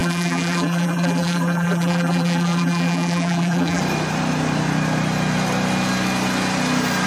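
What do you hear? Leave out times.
Small engine of a self-propelled hazelnut harvester running steadily as the machine drives and turns under hydraulic steering, its pitch shifting slightly now and then.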